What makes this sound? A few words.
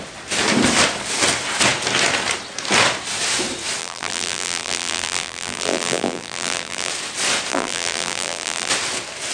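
broom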